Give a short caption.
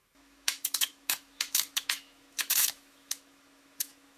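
Stick arc welding on a steel rail.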